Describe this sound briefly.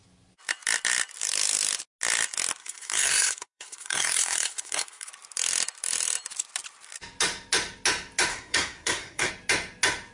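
Hammer driving a chisel against the steel outer sleeve of a Chevy Aveo rear axle bushing, folding it inward to free it from the trailing-arm bore.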